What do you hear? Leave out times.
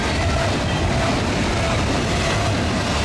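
Norfolk Southern intermodal freight train's container well cars rolling past: a loud, steady rumble of steel wheels on rail with a faint high wheel squeal over it.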